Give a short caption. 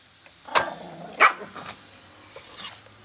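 A spatula clicking and scraping in a frying pan of cooking shrimp, with several short, loud animal calls in between.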